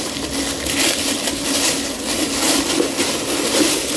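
Clear plastic packaging bag crinkling and rustling as it is handled and pulled open, with scattered crackles and a couple of small sharp taps near the end.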